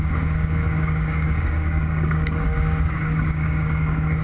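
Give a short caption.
Motorboat engine running steadily at a constant speed, its pitch unchanging throughout.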